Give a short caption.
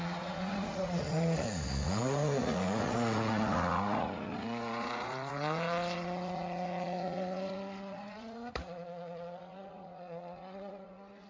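Ford Fiesta WRC rally car's turbocharged four-cylinder engine at full throttle through snowy bends. The pitch climbs and drops sharply with each gear change, with several sharp cracks.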